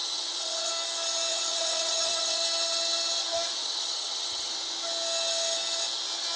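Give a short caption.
DeWalt compact router running at speed, its bit cutting a slot through the wooden wall of a yarn bowl: a steady high whine and hiss, with a tone that comes and goes as the bit bites into the wood, and a few low thumps.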